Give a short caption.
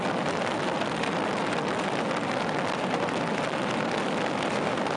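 A massed barrage of festival rockets (voladores) bursting overhead, so many at once that the bangs merge into a loud, steady, unbroken din of rumbling and crackling blasts.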